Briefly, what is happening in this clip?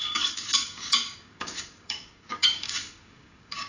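A screwdriver clicking, tapping and scraping against the metal parts of a Honda GCV160 lawnmower engine.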